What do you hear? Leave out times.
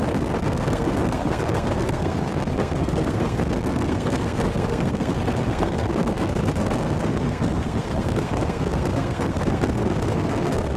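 Wind rushing over the microphone at the open window of a moving passenger train, over the steady rumble of the train, which is hauled by an SU45 diesel locomotive.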